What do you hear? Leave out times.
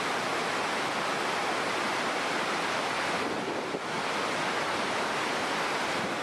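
A large waterfall rushing steadily, a dense unbroken hiss of heavy falling water.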